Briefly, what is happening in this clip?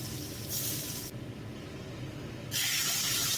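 Marinated wild boar steak sizzling in melted margarine in a cast-iron skillet.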